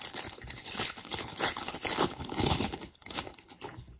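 Baseball card pack wrapper being torn open and crinkled by hand: a dense crackling rustle that dies away shortly before the end.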